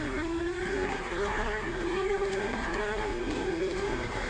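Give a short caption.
2006 Suzuki GSX-R 600's inline-four engine heard onboard at racing speed, its note falling and rising several times as the bike slows for corners and drives out of them.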